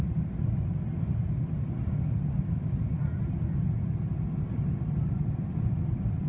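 Steady low rumble of engine and airflow noise inside a Boeing 777-300ER's passenger cabin on final approach.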